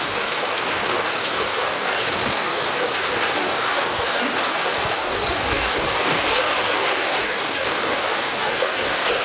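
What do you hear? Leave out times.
A jungle stream flowing steadily, with an even rush of running water.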